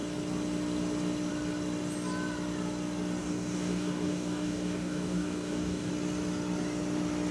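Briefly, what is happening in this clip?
Steady electrical hum of running aquarium equipment, a low buzz that holds one pitch without change.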